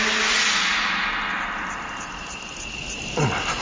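A rush of hissing noise that swells at once and fades away over about three seconds, with a faint steady high tone coming in about halfway; a voice sounds briefly near the end.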